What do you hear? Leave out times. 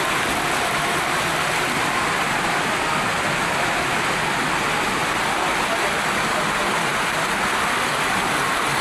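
Steady, even rush of water from a rocky mountain stream and waterfall.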